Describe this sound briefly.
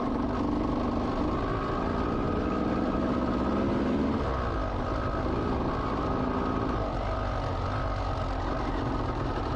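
1989 Honda CR250 two-stroke single, big-bored to 310cc, running under riding.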